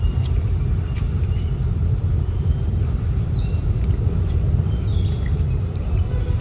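Forest ambience: scattered short bird chirps, a few sliding down in pitch, over a steady low rumble.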